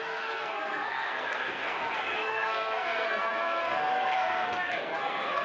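Boxing crowd cheering and shouting after a knockdown, many voices overlapping, swelling slightly through the middle.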